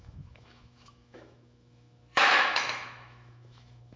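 A glued wooden butt-joint test piece thrown hard in a strength test, hitting the concrete shop floor about two and a half seconds in with one sharp, loud crack that echoes for about a second. A few faint knocks of wood being handled come before it.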